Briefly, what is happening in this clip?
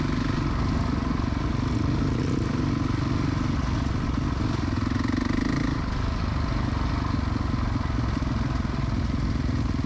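Enduro motorcycle engine running continuously as the bike is ridden off-road, its note shifting now and then.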